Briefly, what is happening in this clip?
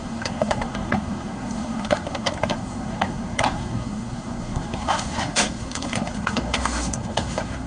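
Hands handling a hard metal-framed, rhinestone-covered evening clutch.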